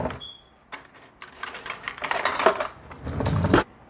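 A fork working at food on a plate: a short clink near the start, then a couple of seconds of scraping and rustling as a forkful of enchilada with shredded lettuce is cut and scooped up, stopping suddenly just before the end.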